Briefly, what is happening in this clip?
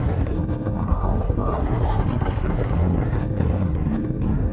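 Roller coaster ride heard from the moving car: loud rushing wind buffeting the microphone over the rumble of the train running along the track through the drop. A few short yells from riders rise above it.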